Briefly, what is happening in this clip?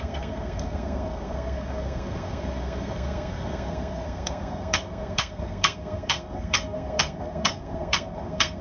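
Hand hammer striking a hot steel razor blade on a small anvil.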